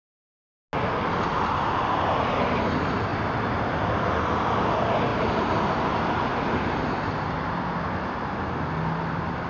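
Steady road traffic noise that cuts in suddenly about half a second in, an even rushing sound with a faint low engine hum underneath.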